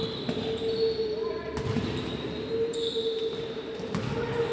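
Indoor ball game in a sports hall: the ball thudding on the court several times, short high squeaks and voices calling, over a steady hum.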